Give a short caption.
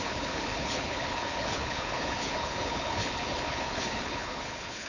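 Homemade coal-fired steam engine starting to run over a steady hiss of steam, the hiss likely from leaks in its holed boiler.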